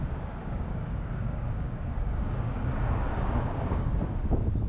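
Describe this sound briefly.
Street traffic: a steady low engine rumble.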